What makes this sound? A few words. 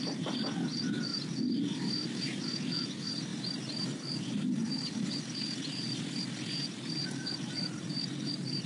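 insect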